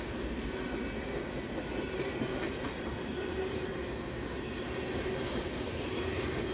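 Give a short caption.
Freight cars of a mixed manifest train, covered hoppers and tank cars, rolling steadily past: a continuous, even noise of steel wheels on the rails.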